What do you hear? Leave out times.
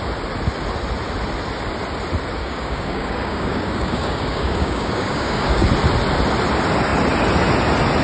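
Small surf breaking and washing up a sand beach and around a wooden jetty: a steady rush of waves that slowly grows louder.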